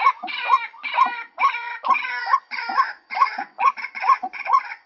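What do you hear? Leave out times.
White-breasted waterhen giving its lure call.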